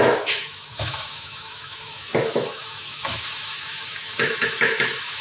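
Hot oil in a frying pan sizzling around battered potato strips as they are dropped in to deep-fry, with scattered sharp crackles and pops.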